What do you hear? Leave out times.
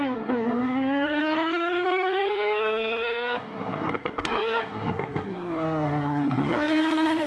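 Racing car engine at high revs, its pitch climbing steadily under acceleration.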